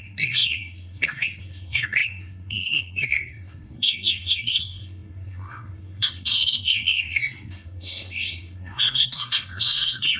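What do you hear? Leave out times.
Oriental magpie-robin (kacer) singing loudly in full voice, a varied string of whistled phrases, sharp chirps and harsh notes.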